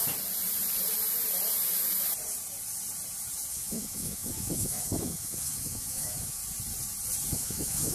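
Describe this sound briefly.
Steady hiss of steam escaping from standing USATC S160 2-8-0 steam locomotives.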